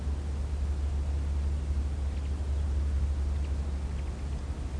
Terschelling, Oosterend - Oosterend opname 1
Its very quiet!